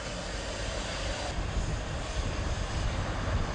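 Narrow-gauge steam locomotive standing with steam hissing, a steady rush over a low rumble. The hiss turns duller about a second in.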